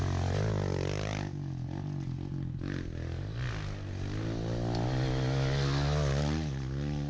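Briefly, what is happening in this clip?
Small Kawasaki KLX four-stroke single-cylinder pit bike engine under load, its pitch rising and falling repeatedly as the throttle is worked along the trail.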